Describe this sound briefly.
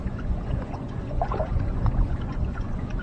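Small lake waves lapping and splashing irregularly against shoreline rocks, over a steady low rumble.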